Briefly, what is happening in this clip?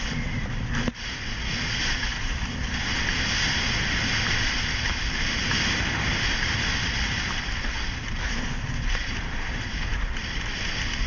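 Wind buffeting the microphone of a camera on a mountain bike riding a stony dirt track, over the crunch and hiss of the tyres on loose gravel and short knocks of the bike rattling over bumps.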